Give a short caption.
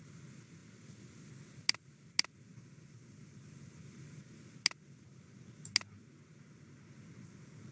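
Scattered single clicks of a computer mouse, about fifteen in all and spaced irregularly, over a steady low background rumble.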